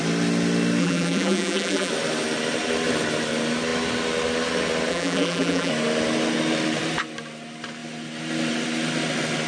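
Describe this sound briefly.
Black+Decker corded jigsaw cutting plywood.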